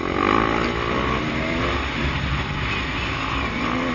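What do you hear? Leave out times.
Motocross dirt bike engine heard from a camera mounted on the bike, its pitch climbing and dropping as the throttle is opened and closed.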